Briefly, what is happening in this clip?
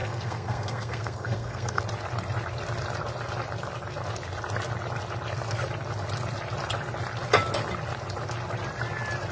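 Squid stew in coconut milk simmering in a pot: faint, steady bubbling and popping.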